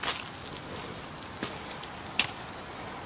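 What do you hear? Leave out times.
Footsteps on dry, cracked mud and gravel.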